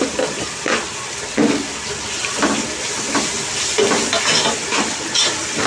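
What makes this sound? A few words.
stirring frying food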